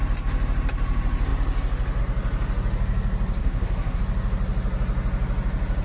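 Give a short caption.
Zetor 5011's three-cylinder diesel engine running steadily under load while pulling a two-furrow plough, heard from inside the tractor cab.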